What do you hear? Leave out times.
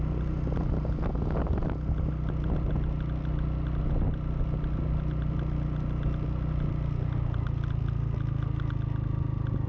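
Small motorcycle engine running steadily while the bike is ridden.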